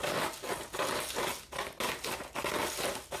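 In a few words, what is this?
salt grinder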